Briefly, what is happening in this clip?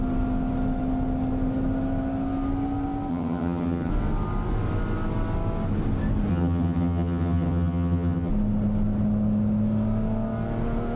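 BMW E46 M3's S54 straight-six at full track pace, heard from inside the stripped, caged cabin. The engine note climbs in pitch under acceleration and drops back several times as the car shifts and slows for corners.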